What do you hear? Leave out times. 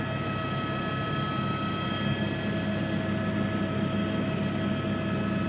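Helicopter in flight heard from inside the cabin: a loud, steady drone of rotor and engine with several high whining tones held over it.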